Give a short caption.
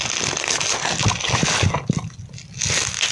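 Plastic packaging crinkling in irregular bursts as a small cardboard box is handled over it.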